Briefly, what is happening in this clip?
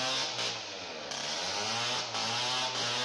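A small engine running loud and revving up and down over and over.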